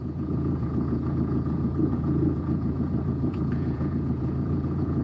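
A steady low background rumble with a faint constant hum in it, unchanging throughout, with no distinct events.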